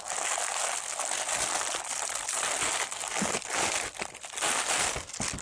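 Clear plastic packaging crinkling and rustling as a multi-socket extension board is pulled out of it by hand. The crinkling stops near the end, leaving a few faint ticks.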